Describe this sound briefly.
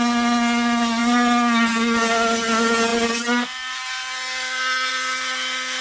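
Cordless oscillating multi-tool running with a steady buzz as its blade cuts into the boot-floor carpet and trim along a marked line.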